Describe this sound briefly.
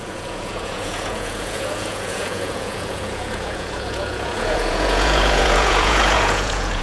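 A car driving past at close range on a wet road.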